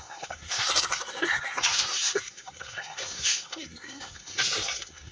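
Wooden paddle dipping and pulling through shallow water beside a small outrigger boat, a splashing stroke about once a second.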